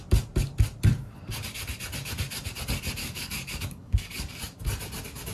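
Dauber-topped bottle of Distress Stain scrubbed back and forth over die-cut paper words, making a steady rubbing scratch of quick, even strokes. It starts with several low thumps in the first second as the dauber is dabbed down.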